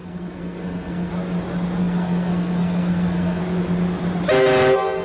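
Amtrak passenger train at the platform with a steady low diesel hum, and a short multi-note horn blast of about half a second some four and a half seconds in.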